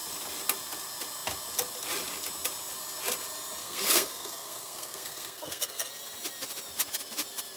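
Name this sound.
drain rodder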